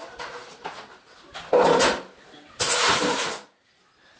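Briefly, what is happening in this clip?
Broom and floor squeegee working a tiled bathroom floor.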